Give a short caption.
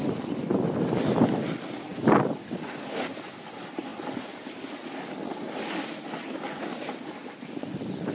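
Wind buffeting a phone's microphone while snowboarding downhill, with the board sliding and scraping over snow in repeated surges.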